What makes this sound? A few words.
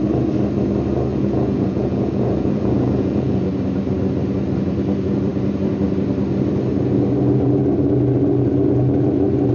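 car engine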